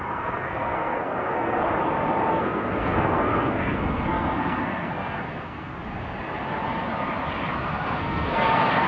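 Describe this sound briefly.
Airbus A330-200 twin-engine jet airliner on landing approach, its turbofan engines running with a steady roar and a faint whining tone.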